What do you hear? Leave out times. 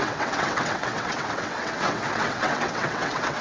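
Steady rain falling on a corrugated metal roof, an even hiss of drops.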